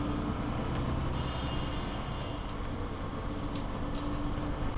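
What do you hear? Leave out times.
Mercedes-Benz Citaro G C2 articulated city bus standing at a stop with its engine idling in a steady low hum, and a few light clicks.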